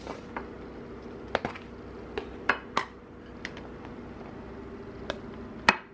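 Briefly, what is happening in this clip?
Kitchen handling sounds as a lunch is packed into a glass food container.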